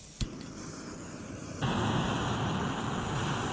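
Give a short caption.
Light metal clinks from a camping mug and stove being handled.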